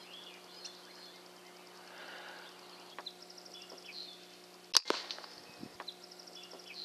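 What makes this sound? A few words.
air rifle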